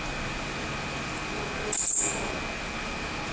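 A small hard object, such as a modelling tool, is set down and clatters briefly on a granite worktop: a quick cluster of bright clicks about one and a half seconds in.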